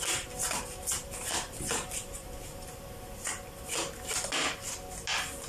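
A deck of tarot cards being shuffled in the hands: a string of short, crisp card slaps, irregularly spaced at about two a second.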